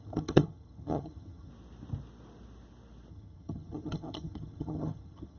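Plastic Lego bricks clicking and tapping as they are pressed onto a small Lego boat and handled on a tabletop: a cluster of sharp clicks in the first second, a couple of single clicks, then a quicker run of clicks and rattles from about four seconds in.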